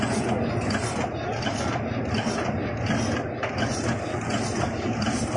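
JBZ OC12 high-speed paper cup making machine running, with a fast, even mechanical clatter.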